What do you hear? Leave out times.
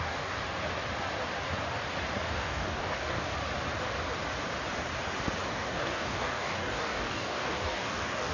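Steady rushing hiss of a mountain waterfall pouring down a cliff.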